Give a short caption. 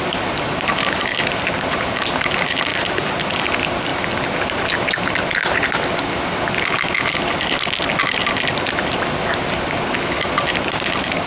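Ragdoll cat crunching dry kibble from a stainless steel bowl: irregular crisp crunches and clicks.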